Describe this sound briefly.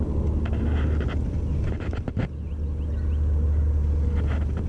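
A steady low rumble.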